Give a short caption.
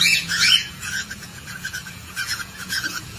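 Cockatiels in breeding condition chirping and calling.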